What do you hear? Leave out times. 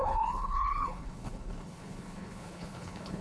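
Gusty low rumbling.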